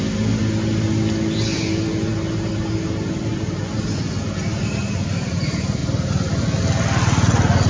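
A vehicle engine running with a steady low hum, growing louder near the end.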